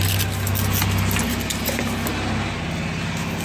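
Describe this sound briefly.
Light clicks and small rattles of a fan's plastic control knob, switch and capacitor wiring being handled, over a steady low hum.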